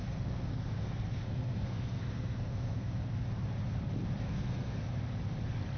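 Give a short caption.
Inboard engine of a twin-screw llaut, a classic Mallorquin/Menorquin fishing boat, running steadily under way with an even low drone, over the rushing of the wake behind the stern.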